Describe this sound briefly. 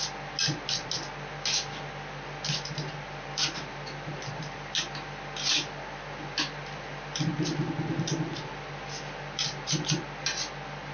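Metal spatulas tapping, chopping and scraping on the steel cold plate of a fried ice cream roll machine, with irregular sharp clinks and two spells of rapid chopping, over a steady low hum.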